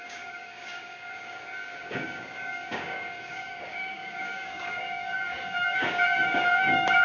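Railway level crossing warning bell ringing with a steady tone that grows louder as the train approaches it. A few sharp clacks of the train's wheels over rail joints come through beneath.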